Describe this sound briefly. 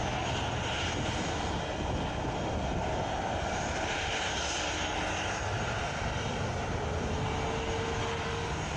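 Twin-engine jet airliner's engines at takeoff thrust, heard from behind as it rolls down the runway and lifts off: steady jet engine noise with no let-up.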